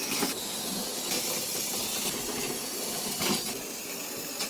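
Battery-powered Plarail toy trains running along plastic track: a steady high whirring hiss of the small motors and wheels, with a few sharp clicks about a second apart.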